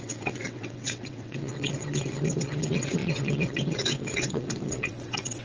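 Cat licking a Churu lickable paste treat from a squeeze tube: a fast, irregular run of small wet tongue clicks and smacks, faint.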